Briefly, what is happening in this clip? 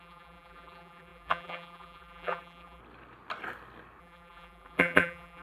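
A stirring spoon knocking and scraping against a metal pot while stirring macaroni in a thick white sauce.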